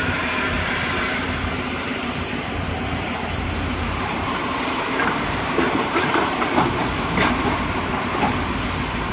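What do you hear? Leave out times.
JCB JS205 tracked excavator's diesel engine running steadily as it digs, with scattered metallic clanks from the bucket and arm.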